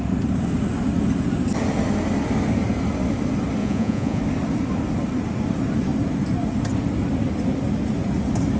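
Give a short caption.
A steady low rumble.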